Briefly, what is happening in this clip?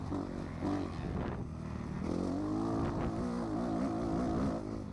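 Motocross bike engine revving hard under the rider, its pitch climbing through each gear and dropping again over and over as the bike accelerates and slows around the dirt track.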